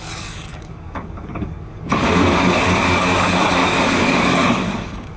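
Power ratchet running steadily for nearly three seconds, starting about two seconds in, as it spins out one of the two 10 mm bolts that hold the outer door handle.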